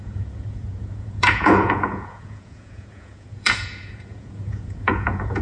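Snooker balls clicking as the cue strikes the cue ball and the balls hit each other on the table. Two sharp clicks come close together about one and a half seconds in, another a couple of seconds later, and several quick clicks near the end, heard through a television's speaker.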